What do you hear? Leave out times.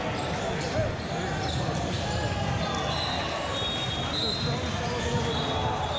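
Echoing gym ambience during a volleyball match: a steady babble of voices and shouts, balls being struck and bouncing, and short high squeaks of sneakers on the hardwood floor.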